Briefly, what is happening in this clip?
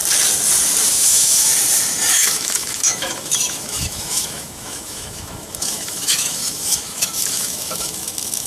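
A metal spatula scraping and clattering on a hot soapstone grilling stone and parchment paper rustling as a pizza is slid onto the stone, with some sizzling from the stone, which is heated over 400 degrees. The sounds come in several stretches with short pauses between.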